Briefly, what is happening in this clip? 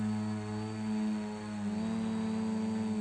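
Carbon-frame quadcopter's electric motors and propellers whining steadily in flight.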